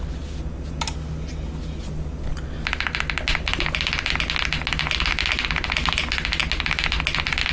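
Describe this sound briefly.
Typing on a Wuque Mammoth75 mechanical keyboard with KTT Kang switches, PE foam and GMK Lux keycaps.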